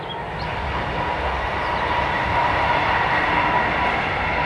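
Electric passenger train, a Siemens Vectron (BR 193) locomotive hauling double-deck coaches, running across a viaduct. Its rolling noise swells over the first two seconds and then holds steady, with a steady high whine on top.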